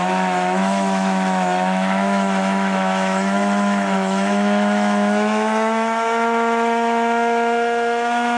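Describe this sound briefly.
Honda CBR600 inline-four sport bike held at high revs during a stationary burnout, its rear tyre spinning and smoking on the pavement; the engine pitch creeps slowly upward.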